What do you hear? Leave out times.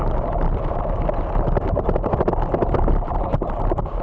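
Wind buffeting the microphone and tyres rumbling over gravel and grass while riding an electric bike, with many small knocks from bumps in the ground.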